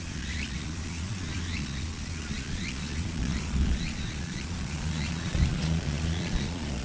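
Outdoor ambience: a bird chirping repeatedly in short curved notes, about two a second, over a steady low rumble.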